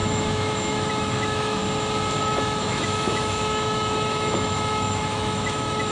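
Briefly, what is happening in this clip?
In-motion checkweigher's belt conveyor and drive motors running steadily.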